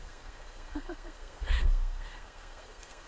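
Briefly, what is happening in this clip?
Creek water running steadily over rocks.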